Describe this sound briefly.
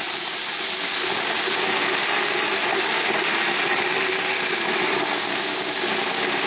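Steady noise of a car driving on a rain-soaked highway, heard from inside the car: a hiss of rain and tyre spray over a low engine and road drone.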